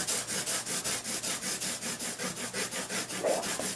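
Oil/wax colored pencil scribbling back and forth on paper, a soft scratchy rubbing in quick even strokes, about six a second, as a strip of red is laid down.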